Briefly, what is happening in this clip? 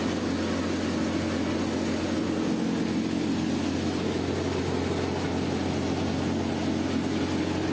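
Soybean thresher running steadily, driven by a Farmtrac tractor whose engine drones underneath it.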